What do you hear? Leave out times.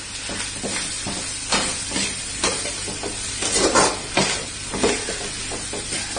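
Metal spatula stirring and scraping grated carrot and shredded vegetables in an aluminium kadai as they sauté over a steady sizzle. The spatula makes irregular scrapes and knocks against the pan.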